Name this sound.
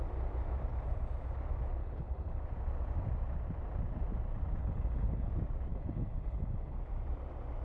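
dump truck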